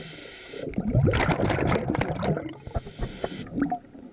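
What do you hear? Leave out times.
A diver breathing underwater.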